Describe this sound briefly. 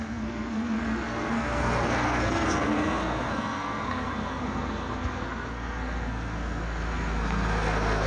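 Three cars passing one after another on an asphalt road.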